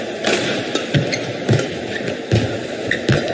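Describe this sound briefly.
Badminton rally.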